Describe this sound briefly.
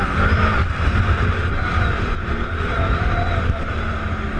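ATV engine running under way, heard from on board while riding a sandy trail, its pitch rising and falling with the throttle.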